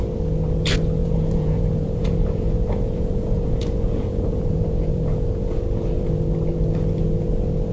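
Eating sounds from dahi golgappa being eaten: scattered soft clicks and crunches, irregular and a second or so apart, from the puri shells being picked off the plate, bitten and chewed, over a steady low hum.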